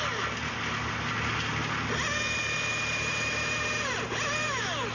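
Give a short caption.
Battery top-handle chainsaw (Husqvarna T540i) giving short high-pitched whines that wind down each time the trigger is let go.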